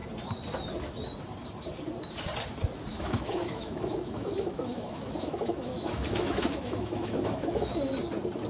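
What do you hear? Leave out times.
Domestic pigeons cooing.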